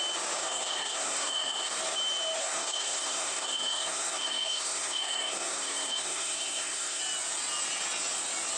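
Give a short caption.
Wood-Mizer LT70 portable band sawmill running steadily.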